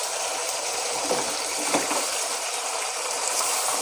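Mutton pieces frying with a steady sizzle in hot oil in a kadhai as a wooden spatula stirs them, with a few scrapes and knocks of the spatula against the pan, the sharpest about two seconds in.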